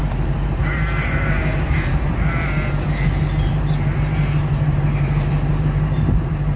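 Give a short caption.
A flock of sheep bleating.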